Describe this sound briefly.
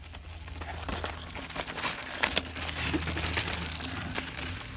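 Mountain bike riding over sandstone and sandy trail: scattered crunches, clicks and knocks from the tyres and bike over a low steady rumble.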